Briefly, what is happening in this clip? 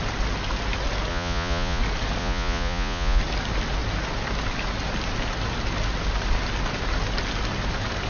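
Steady rain sound: an even hiss with scattered small drop ticks and a constant low rumble underneath, used as the cover track of a subliminal audio.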